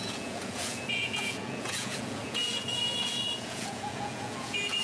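Chicken sizzling on a flat iron griddle, with a metal spatula scraping and clacking against the hot plate a few times as the meat is tossed and chopped.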